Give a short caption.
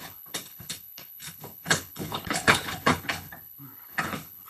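Hammer blows knocking on a wooden door frame as it is torn out: three sharp strikes.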